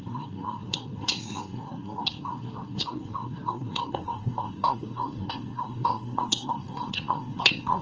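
Fingers mixing rice and curry on metal plates, with scattered sharp clicks against the metal. Under it run a steady low hum and a regular ticking about three times a second.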